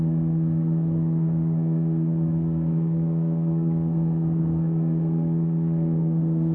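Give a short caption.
An engine running at a steady, unchanging speed: a constant low hum with evenly spaced overtones.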